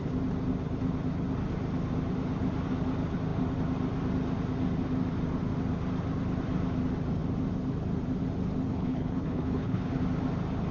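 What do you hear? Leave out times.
Mitsubishi Fuso Super Great tractor unit's diesel engine running steadily under way, heard from inside the cab.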